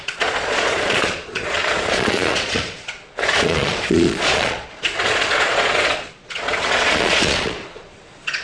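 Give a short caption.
Small electric motors and plastic gears of a building-block tracked toy robot whirring in short stop-start bursts as it is driven by remote control.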